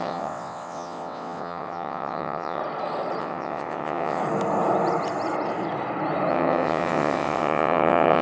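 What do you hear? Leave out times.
Boeing 747's four jet engines, a broad rushing roar growing steadily louder as the airliner passes low overhead.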